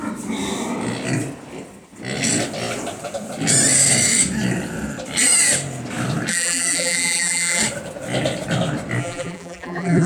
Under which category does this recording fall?
Sound effects > Animals